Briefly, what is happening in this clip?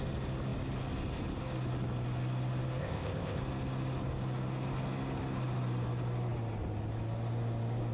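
Mini jet boat's engine running at speed over rushing water and wind.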